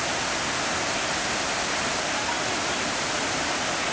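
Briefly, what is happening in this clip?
Large waterfall plunging into pools, a steady, full rush of falling water with no breaks.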